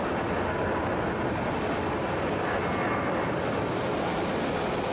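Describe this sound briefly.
Jet engine noise of a Boeing 787-8 on its landing.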